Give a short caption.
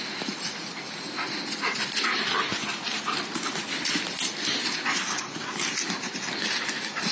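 A young Komondor dog running about on grass: quick irregular scuffs, thuds and rustles, with dog sounds mixed in.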